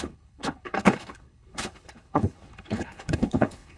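Scattered, irregular knocks and clicks of plywood panels and a cordless drill being handled on a wooden workbench during box assembly, with no drill motor running.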